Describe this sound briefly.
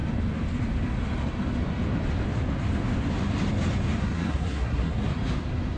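Diesel-hauled freight train passing close at speed.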